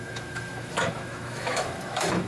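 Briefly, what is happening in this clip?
Irregular metal knocks and clicks as a brake power booster with its master cylinder is handled and pushed into place against a car's sheet-metal firewall, with the attached brake lines and hoses shifting. A few sharper knocks stand out.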